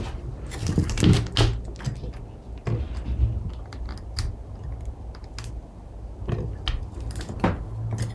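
Scattered small clicks and taps of hands handling things at a computer desk, with the two loudest knocks close together about a second in, over a low steady hum.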